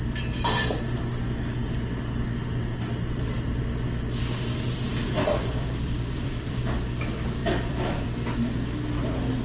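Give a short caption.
Chopsticks and dishes clinking lightly now and then over a steady low hum of the room.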